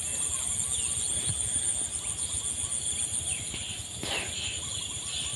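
Rural paddy-field ambience: a steady high-pitched insect drone with scattered short bird calls, one louder call about four seconds in, over low wind rumble on the microphone.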